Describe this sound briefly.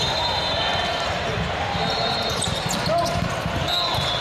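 Volleyball rally in a busy, echoing sports hall: volleyballs struck and bouncing, with short squeaks of athletic shoes on the court, over a steady wash of crowd voices.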